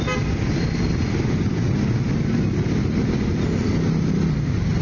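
Road traffic in slow, congested flow: the engines of a jeepney, motorcycles and tricycles running close by, a loud steady low rumble.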